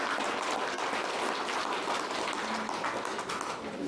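Applause from a crowd of people: many hands clapping at once, with scattered sharper single claps standing out.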